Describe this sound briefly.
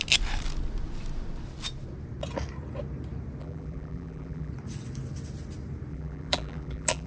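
A knife cutting through fresh herb stems in a series of sharp cuts.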